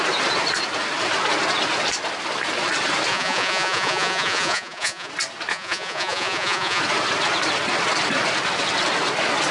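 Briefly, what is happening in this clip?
Steady outdoor hiss with runs of faint, high bird chirps and a few scattered clicks.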